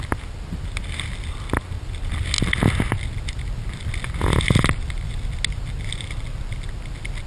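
Wind rushing past a body-mounted camera's microphone in freefall: a low, steady rumble. A few sharp knocks come about three seconds in, and a louder cluster just before five seconds.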